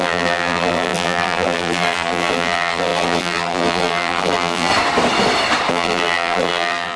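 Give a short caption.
A long container freight train passing close at speed, loud, its wheels clattering in a regular rhythm over the rail joints.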